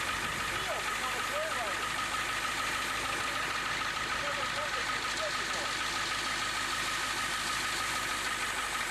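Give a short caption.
Ford pickup truck engine idling steadily, cold, just got running again after water was cleared from its fuel.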